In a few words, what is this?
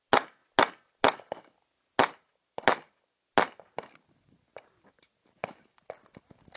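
pistol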